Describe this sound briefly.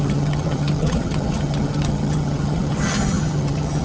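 Steady low drone heard inside a car's cabin.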